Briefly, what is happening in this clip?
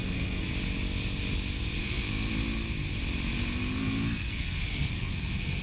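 Beta 500 dual-sport motorcycle's single-cylinder four-stroke engine, breathing through an FMF 4.1 muffler, running under way on a dirt road.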